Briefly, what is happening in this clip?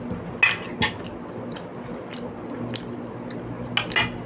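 Eating sounds at a table: a few sharp clicks and taps.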